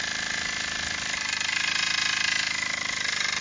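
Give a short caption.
Miniature oscillating-cylinder engine in a steam walking cane running fast on compressed air at about 4 psi: a rapid, even chuffing from its exhaust with a steady hiss of air.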